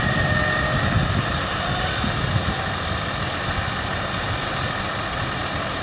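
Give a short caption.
Farm tractor's diesel engine running at low speed while pulling a loaded trailer.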